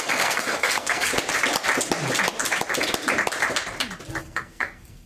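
Small audience applauding, dying away near the end.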